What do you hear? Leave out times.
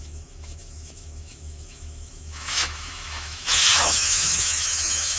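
Air escaping from a small tire's valve stem as the valve core is removed: a short puff of hiss.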